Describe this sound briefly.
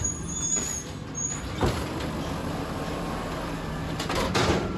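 Recycling garbage truck working: its engine runs with repeated clanks and knocks throughout.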